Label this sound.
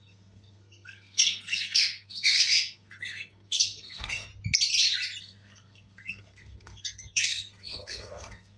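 lovebird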